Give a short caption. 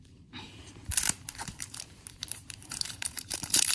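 A Pokémon card booster pack wrapper being torn open and crinkled by hand.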